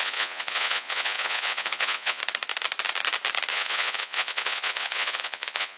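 A 200-gram firework fountain burning, with a steady hiss of spraying sparks and dense rapid crackling pops throughout, starting to fade at the very end as it burns out.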